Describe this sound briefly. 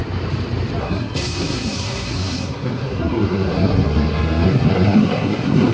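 City bus heard from inside the cabin while driving: the engine runs, the body rattles, and tyres rumble on the road.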